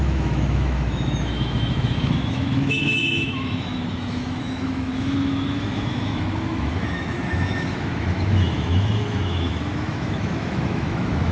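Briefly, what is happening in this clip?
Busy city road traffic.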